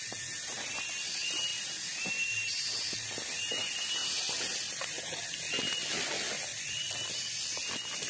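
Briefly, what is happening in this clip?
Forest ambience.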